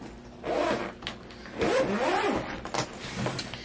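Hard-shell spinner suitcase being shifted and tipped, its caster wheels whirring in rising and falling tones twice, with a few knocks from the shell.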